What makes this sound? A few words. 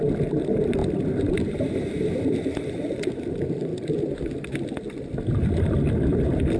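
underwater noise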